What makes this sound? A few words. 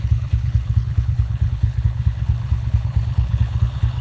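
motorcycle engine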